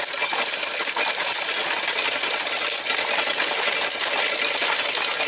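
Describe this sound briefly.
Mule-powered wooden treadmill driving a belt-driven corn chopper: a steady, rapid mechanical clatter of the running machinery as cornstalks are fed in.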